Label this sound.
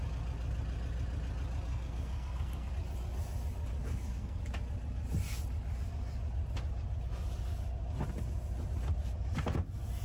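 van engine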